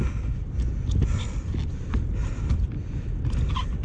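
Wind buffeting the microphone on a pedal kayak, a steady low rumble, with scattered light clicks and knocks.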